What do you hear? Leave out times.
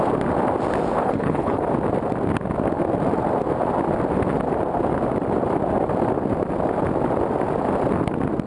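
Sky Surfer RC foam plane in flight, heard from its onboard camera: a steady rush of air over the airframe mixed with its electric motor and propeller running.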